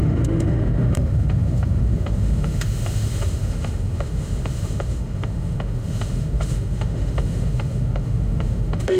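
Hatchback car being driven slowly, a steady low rumble of engine and tyres heard from inside the cabin, with faint regular ticks about twice a second.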